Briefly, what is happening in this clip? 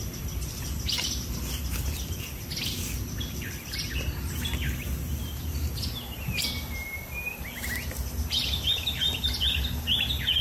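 Wild birds chirping and calling, many short chirps through the whole stretch, over a steady low background hum.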